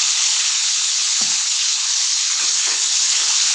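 Chopped shallots sizzling in hot oil with mustard seeds and cumin in a kadai: a steady hiss, with a wooden spatula stirring them near the end and knocking lightly on the pan a few times.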